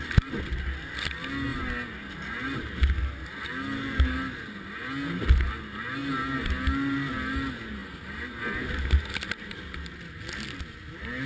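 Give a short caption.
Racing snowmobile's two-stroke engine revving up and down over and over as the sled is raced along a snowcross course, with several heavy thumps as the chassis jolts over bumps, and wind on the microphone.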